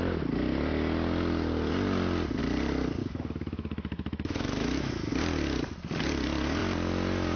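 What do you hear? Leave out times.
Yamaha Raptor 660 quad's single-cylinder four-stroke engine under way, the revs rising and falling with the throttle.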